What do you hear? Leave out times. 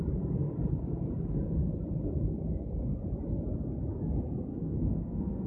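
Passenger coaches of a departing KAI Purwojaya train rolling past, with a steady low rumble of wheels on rails.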